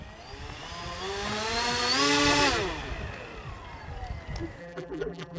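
Twin electric motors of a hex-wing RC plane throttled up, the whine rising in pitch to its loudest about two seconds in, then cut, the pitch falling away as the propellers spin down.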